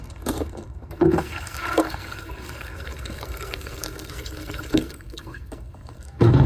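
Water being poured into a blender jar holding toasted chile seeds, sesame, peanuts and tostadas for mole, a steady filling sound. There is a sharp knock about a second in and a louder thump near the end.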